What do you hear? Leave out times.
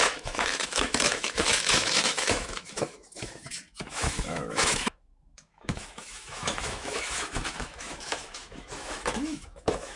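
Cardboard mailer being torn open by hand.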